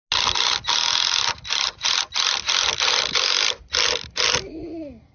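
Ryobi cordless driver driving screws into the boards of a wooden frame, in a run of about ten short, loud bursts that get shorter towards the end.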